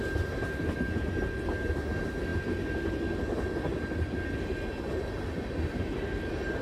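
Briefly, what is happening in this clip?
CN freight train rolling past: a steady rumble of wheels on rail with a few sharp clicks at rail joints, and a thin steady high squeal from the wheels running over it.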